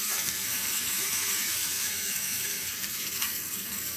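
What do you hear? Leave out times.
A thick piece of spice-rubbed pork searing in olive oil in a nonstick frying pan, sizzling steadily as it browns.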